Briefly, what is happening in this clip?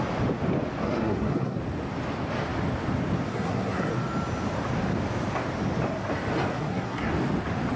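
Cat skid steer working with a grapple among steel and concrete debris: its engine running under a steady din of metal clanking and scraping, with many sharp knocks and a few brief high squeals.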